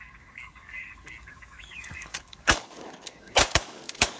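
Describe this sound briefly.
Ducks calling over open water.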